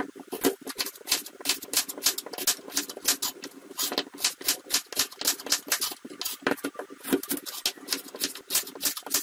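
Kitchen knife slicing carrots on a bamboo cutting board: a steady run of sharp chopping knocks, about three a second, with a brief pause about three and a half seconds in.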